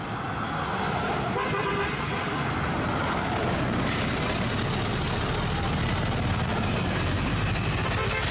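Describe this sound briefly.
Steady outdoor background noise of motor traffic.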